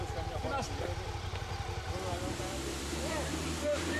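A vehicle engine running under voices, with a low rumble at first and a steady low hum from about halfway through.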